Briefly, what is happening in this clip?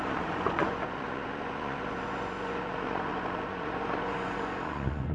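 JCB 3CX backhoe's four-cylinder diesel engine running steadily under digging load while the rear bucket works in stony ground, with several sharp knocks as the bucket strikes stones.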